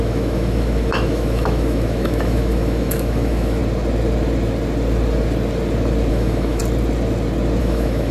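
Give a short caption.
Steady low hum with a faint held tone, under soft sounds of eating by hand.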